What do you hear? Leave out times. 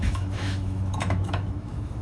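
Light clicks and scrapes of metal tools against a Briggs & Stratton engine's flywheel and starter clutch as a flywheel holder and clutch wrench are fitted, a few separate clicks over a faint steady low hum.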